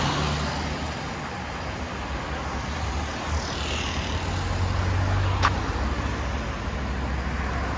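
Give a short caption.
Street traffic: vehicle engines running, with several cars and heavier vehicles passing close by.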